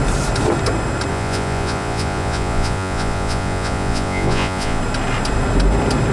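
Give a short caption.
Cabin of a 2005 Honda Civic coupe on the move.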